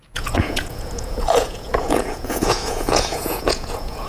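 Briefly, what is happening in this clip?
Biting and chewing of boiled papaya stems in spicy pecel sauce, close up, with many quick sharp bite sounds.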